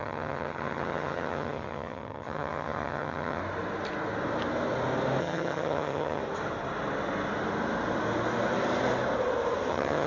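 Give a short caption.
Scania V8 diesel truck engine pulling away and accelerating.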